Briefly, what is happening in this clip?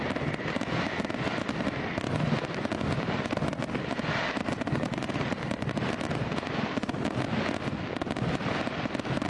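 Fireworks display.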